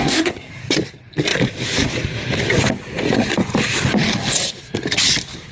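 Cardboard box flaps and crumpled paper packing being handled: irregular scraping, rustling and crackling as the box is opened and the paper is pushed aside.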